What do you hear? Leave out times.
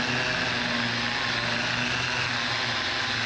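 Angle grinder running steadily, grinding rust back on a bus's steel body before rust-proofing.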